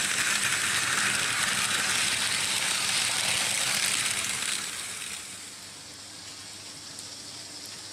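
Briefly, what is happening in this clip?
Märklin H0 model trains running on metal M-track.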